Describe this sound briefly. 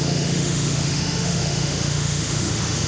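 A steady high-pitched insect drone over a low background rumble.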